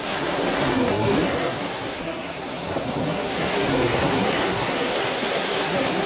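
Rushing ocean surf, a steady wash that swells about a second in and again around four seconds in.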